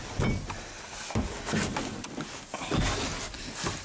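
Someone crawling through the cramped back seat of a 1997 Ford Mustang: clothing scuffing against the upholstery and trim, with a series of irregular dull knocks and bumps, the loudest about three seconds in.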